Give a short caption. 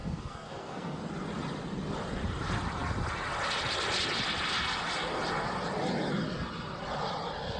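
Model jet's small kerosene-burning turbine engine flying past.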